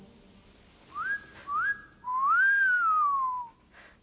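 A person whistling three clear notes in the dark: two short notes that slide up and hold, then a longer one that rises and slowly falls away.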